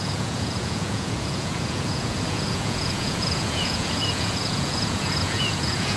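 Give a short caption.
Outdoor evening ambience: a steady, evenly pulsing high-pitched insect trill over a low background rumble.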